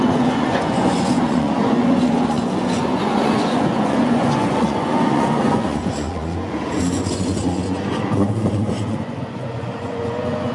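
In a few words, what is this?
tram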